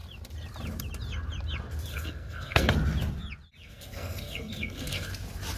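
Young chickens peeping over and over, short falling chirps several times a second, as they feed at the feeder. A single thump about two and a half seconds in.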